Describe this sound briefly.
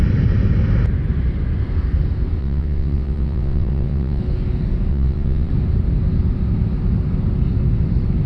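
Jet aircraft engines.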